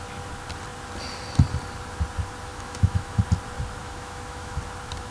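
Computer keyboard keystrokes, picked up mostly as dull low thumps through the desk, in short irregular runs with pauses between them, over a steady faint electrical hum.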